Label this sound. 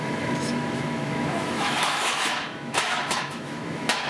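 machine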